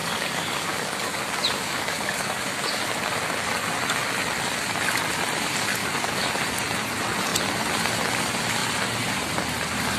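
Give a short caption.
Heavy rain falling steadily on a flooded road.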